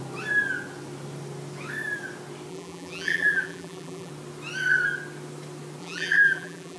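A 3-week-old kitten mewing: five short, high-pitched mews, one about every second and a half, the last the loudest.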